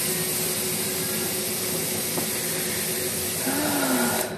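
A steady hiss with a faint steady hum beneath it. The hiss cuts off suddenly near the end.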